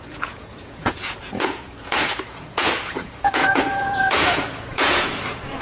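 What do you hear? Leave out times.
Bamboo being chopped by hand.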